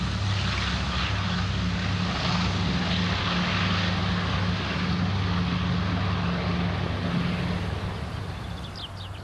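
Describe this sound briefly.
The two Pratt & Whitney radial engines of a Douglas DC-3 running at takeoff power: a deep, steady dull roar.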